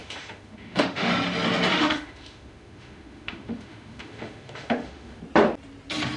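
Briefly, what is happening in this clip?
Food being packed into a mini fridge's freezer compartment: plastic packaging rustling and plastic containers knocking against the compartment.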